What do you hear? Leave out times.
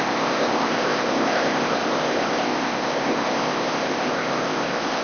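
Mountain stream rushing over a shallow riffle of stones: a steady, even rush of water with no change.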